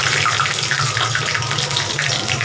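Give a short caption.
Curry leaves, green chillies and black mustard seeds sizzling and crackling in hot oil in an aluminium kadai as a steel spoon stirs them. Frying tempering (tadka).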